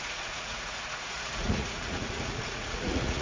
Sound effects > Natural elements and explosions
Thunderstorm with moderate level rain falling onto a metal roof with overflowing gutters dripping onto cement and coy mats. Recorded with a Zoom H6.